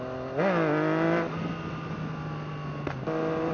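Yamaha FZ-09's three-cylinder engine on the move: the engine note climbs, surges louder about half a second in, then settles to a steady lower note. A single sharp exhaust pop cracks a little after two and a half seconds in, before the engine picks up again near the end.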